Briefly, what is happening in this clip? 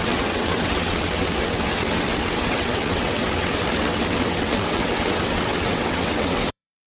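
Waterfall.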